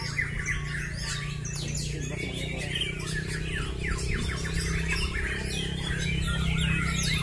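Many caged white-rumped shamas singing at once in competition: a dense, overlapping tangle of fast whistles and trills sweeping up and down in pitch, over a steady low hum.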